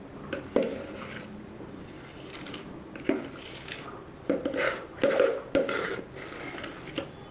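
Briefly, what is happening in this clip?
Metal spoon scraping and knocking thick cake batter out of a plastic mixing bowl into a metal cake pan.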